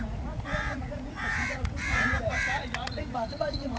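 Bird calls: a run of harsh, repeated calls about every half second, with a few sharp clicks near the end.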